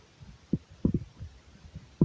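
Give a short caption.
An echidna lapping beaten egg yolk off a plate with its long tongue, making faint, soft, wet clicking and smacking sounds at an irregular pace.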